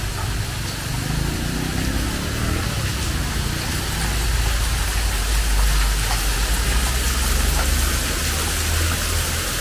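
Low rumble of a motor vehicle's engine, loudest from about four seconds in, with a low hum that stops near the end. Underneath it runs the hiss of a walkway fountain's water jets spraying.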